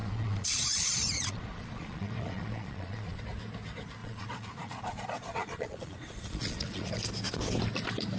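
Cane Corso dog panting, a run of quick breaths through the second half, over a steady low hum. About half a second in, a loud rush of noise lasts about a second.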